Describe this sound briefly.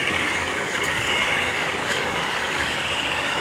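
Electric motors and geartrains of two Traxxas TRX-4 and Axial SCX10 II RC rock crawlers whining steadily as the trucks creep over rocks and grass. Scattered clicks and knocks of tyres and chassis on stone come through.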